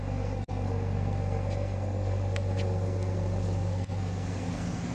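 Fishing trawler's diesel engine running steadily, a deep even hum, dropping out briefly twice.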